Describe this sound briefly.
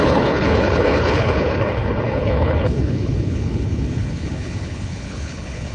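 A military jet makes a low pass with a loud rushing engine roar and a sweeping, phasing tone.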